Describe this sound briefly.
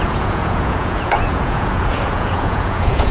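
Golf-course outdoor sound.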